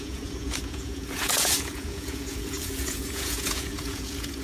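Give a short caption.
Intermittent rustling and brushing as the blue plastic water-pipe bird trap and the leaves around it are handled and grain is spread on it.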